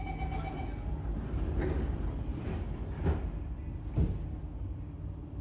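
SMRT C151C train's door-closing warning tone sounds for about the first second. The sliding doors then shut with a thump about three seconds in and a second thump about a second later. A steady low hum of the stationary train runs underneath.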